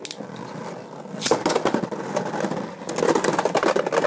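Two Beyblade tops spinning and clashing in a plastic battle stadium: a rattling whirr of rapid clicks, with two louder stretches of clashing, about one and a half seconds in and about three seconds in.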